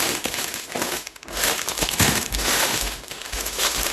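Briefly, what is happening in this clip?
Plastic grocery packaging crinkling and rustling in irregular bursts as shopping is handled and unpacked from a plastic crate, with a couple of sharper knocks as items are set down.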